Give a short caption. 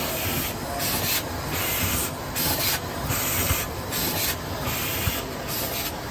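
Laizhang MY-1300 automatic die-cutting machine running, its feeder taking sheets of board off the pile: steady mechanical running noise with an even rhythm of short hissing strokes.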